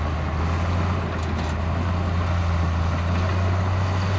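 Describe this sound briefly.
Heavy diesel engine of earthmoving equipment running steadily.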